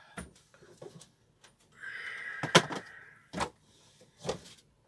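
Plastic food storage boxes being handled and stacked: a short scraping slide about two seconds in, then a few sharp knocks about a second apart as boxes are set down.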